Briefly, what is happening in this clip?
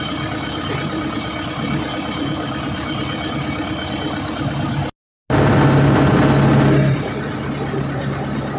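Heavy truck engine running steadily on a dirt road.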